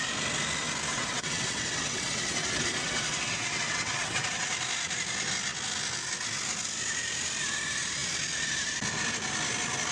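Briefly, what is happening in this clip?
Small battery-powered electric motor and plastic gears of a Trackmaster toy tram whirring steadily as it runs along the track, with a high whine that wavers slightly in pitch.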